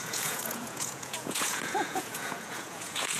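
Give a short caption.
A Radio Flyer wagon rolling over dry grass, leaves and twigs as it is pulled, with footsteps.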